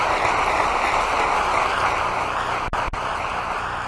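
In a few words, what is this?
applause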